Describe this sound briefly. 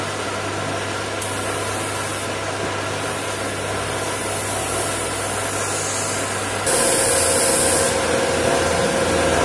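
Compressed-air gravity-feed spray gun hissing as paint is sprayed onto a car's side panel, over a steady mechanical hum.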